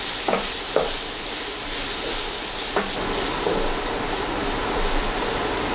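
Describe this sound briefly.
Diced onion and courgette frying in olive oil in a pan, sizzling steadily while a utensil stirs them, with repeated short knocks and scrapes against the pan.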